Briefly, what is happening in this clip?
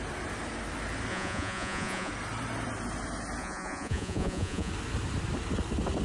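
Heavy earthmoving machinery running, an engine's steady rumble.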